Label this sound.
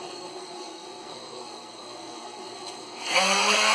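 router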